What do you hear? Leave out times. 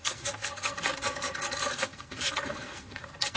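Hand ratchet wrench with a socket extension clicking quickly and steadily as it loosens an engine mounting bolt.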